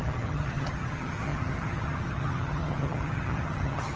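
Steady outdoor rumble and hiss with no distinct events, typical of wind on the microphone and traffic noise on a fishing pier.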